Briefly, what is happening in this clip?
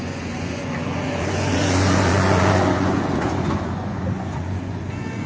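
Heavy road traffic passing close.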